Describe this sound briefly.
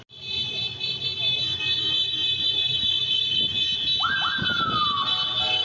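Vehicle horns held down in a continuous celebratory honking chorus over the engine rumble of a passing convoy of ATVs, motorbikes and cars.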